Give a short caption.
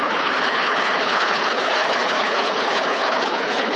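Formation of BAE Hawk T1 jets passing overhead, the steady rushing noise of their Rolls-Royce Adour turbofans.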